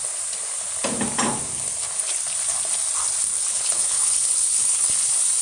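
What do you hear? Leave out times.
Chopped onion sizzling in hot oil in a pan while a wooden spatula stirs it, with a steady high hiss.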